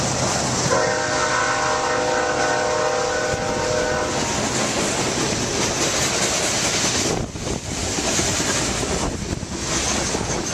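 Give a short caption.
Iowa Interstate freight train's flatcars and tank cars rolling past with a steady rumble and wheel clatter over the rail joints.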